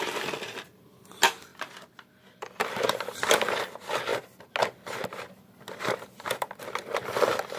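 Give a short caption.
Irregular rustling and crinkling close to the microphone, broken by scattered sharp clicks and knocks, coming in stop-start patches: things being handled around an upright vacuum cleaner, which is not running.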